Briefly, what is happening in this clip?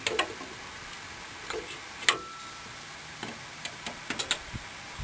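Caterpillar 320D2 hydraulic excavator: a low steady hum with a few knocks and clicks.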